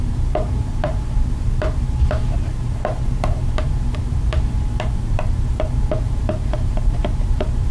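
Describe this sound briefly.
Long fingernails tapping on an eyeshadow palette.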